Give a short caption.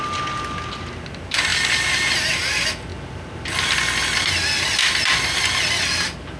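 Lego monorail train's motor running along its track with a steady high whine.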